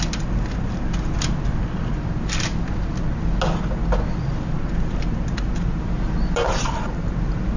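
A metal spoon clicking and scraping against lobster shell and aluminium foil as a soft scallop-and-mayonnaise topping is spooned onto halved lobsters, with a sharp click about six and a half seconds in. A steady low hum runs underneath.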